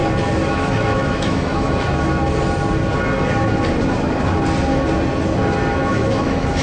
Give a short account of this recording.
recorded at the market with church bells, in the framework of the EBU sound workshop